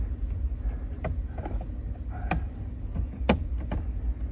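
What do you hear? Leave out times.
Scattered light clicks and taps as a carbon fiber dash trim piece is set onto and handled against a truck's center console during a dry fit, over a low steady rumble.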